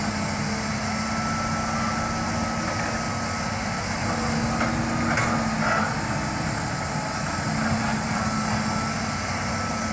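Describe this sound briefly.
Hitachi crawler excavator's diesel engine running steadily under work, with a high hydraulic whine that comes and goes. A few sharp knocks stand out.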